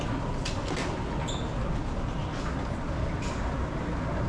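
Steady low mechanical rumble of a moving vehicle or large machinery, with a few faint ticks and a brief high beep about one and a half seconds in.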